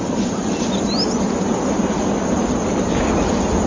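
Dry-season savanna ambience: a steady, high-pitched insect chorus over even low background noise, with one short rising bird chirp about a second in.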